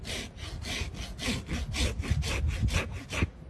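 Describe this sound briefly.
Farrier's rasp filing a horse's hoof, in quick back-and-forth scraping strokes that come in several runs with short pauses between them.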